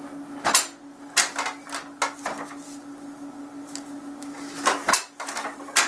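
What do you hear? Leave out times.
Wooden floor loom in use, weaving a warp-faced band.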